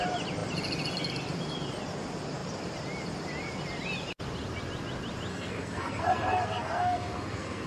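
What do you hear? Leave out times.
Early-morning birdsong: many small birds chirping and trilling over a steady background hiss.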